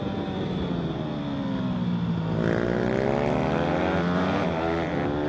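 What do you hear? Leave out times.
Motorcycle engine at speed on a track, repeatedly revving up in pitch as it accelerates out of corners and dropping back as it slows for the next, heard from onboard.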